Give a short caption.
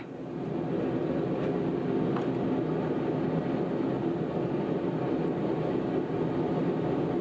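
A power hammer striking a glowing twisted steel-cable billet, forge-welding it into damascus, in rapid runs of blows broken by short pauses.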